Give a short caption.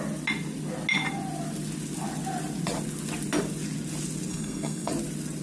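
Wooden spoon knocking and scraping sliced sausages off a ceramic plate into a wok.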